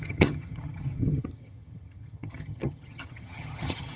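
A car engine idling, its low steady hum cutting off suddenly about a second in, right after a loud knock; a few scattered clicks and knocks follow.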